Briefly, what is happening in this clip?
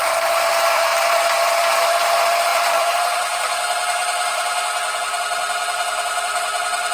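Yang-Chia 480N electric coffee grinder's titanium-coated conical burrs grinding 20 g of beans: a steady, somewhat loud and odd-sounding whine over a gritty rasp.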